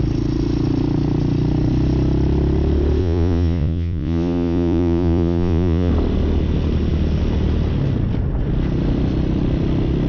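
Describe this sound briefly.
Hawk 250 street-legal dirt bike's single-cylinder four-stroke engine running under way, its note rising and falling with the throttle.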